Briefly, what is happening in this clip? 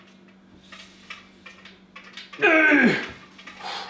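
A man grunting and groaning with effort through a set of heavy behind-the-neck lat pulldowns. There are about a dozen strained vocal bursts, several sliding sharply down in pitch, with breaths between them.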